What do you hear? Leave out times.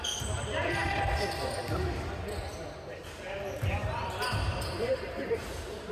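A basketball being dribbled and bouncing on a hardwood gym floor, repeated thuds through the whole stretch, with players' voices and short sharp shoe and court noises echoing in a large hall.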